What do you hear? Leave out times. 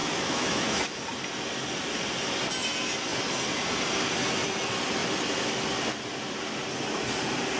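Yow Cherng YC-TF2 single-sided cutting, boring and moulding machine running and cutting wood pieces, a steady noisy machining sound with a few held tones.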